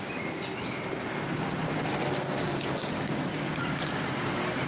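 Outdoor ambience: birds chirping and whistling, with several short curved calls in the middle, over a steady background hiss.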